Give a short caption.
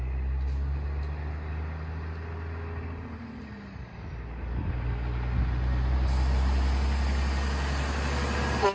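Diesel engine of a Kenworth semi tractor hauling a tri-axle scrap dump trailer, pulling away under load and growing louder as it approaches.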